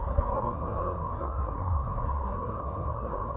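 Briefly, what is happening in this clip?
Voyager 2's radio recordings of the planet Uranus converted into sound: a steady rumbling drone with two humming tones running through it.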